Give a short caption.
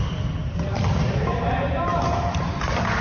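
Badminton rally in a large sports hall: sharp, irregular pops of rackets striking the shuttlecock and players' footsteps on the wooden court, echoing in the hall, with voices in the background.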